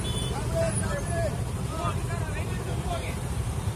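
Steady low rumble of a slow procession of motorcycles, scooters and an autorickshaw, with faint scattered voices over it.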